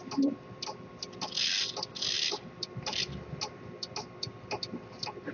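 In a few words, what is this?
pocket watch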